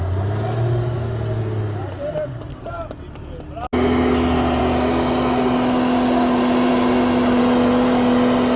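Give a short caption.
Turbo diesel engine of a 1964 Unimog working hard at high revs as the truck climbs a steep, muddy slope.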